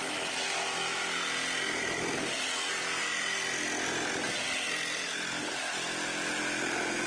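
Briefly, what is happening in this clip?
Electric jigsaw running steadily as its blade cuts through thermoformed acrylic sheet, trimming the excess from a moulded letter.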